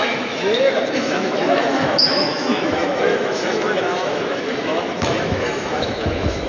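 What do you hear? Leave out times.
Gym ambience during a stoppage in play.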